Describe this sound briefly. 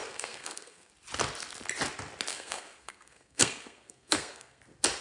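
Hands squeezing, kneading and stretching glossy slime mixed with foam beads: crackly, squelchy stretches of sound in bursts, broken by many sharp pops as trapped air bursts, with short quiet pauses between handfuls.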